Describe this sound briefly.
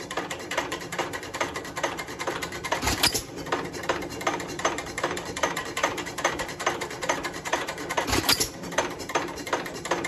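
Alamo 3 1/2 HP hit-and-miss engine running.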